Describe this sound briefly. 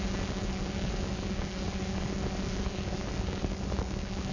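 Multirotor drone's motors and propellers running with a steady hum, one constant tone with overtones, over a loud rush of wind and propeller wash on the camera mounted on it.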